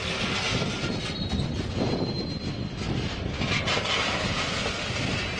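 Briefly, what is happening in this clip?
Herzog maintenance-of-way train rolling slowly past, its steel wheels rumbling and clicking over the rail joints.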